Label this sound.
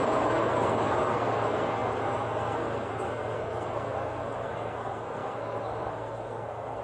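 diesel train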